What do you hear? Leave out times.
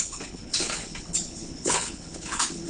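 Hand-eating a plate of puffed rice (muri): fingers scooping the dry grains from the plate and mouthfuls being chewed, heard as irregular crisp clicks, crunches and rustles, several louder than the rest, over a steady high hiss.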